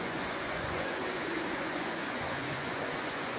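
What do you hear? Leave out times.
Heavy rain mixed with hail pelting stone paving and metal railings.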